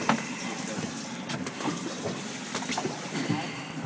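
Steady wash of water and wind around a small boat at sea, with scattered light knocks and clicks.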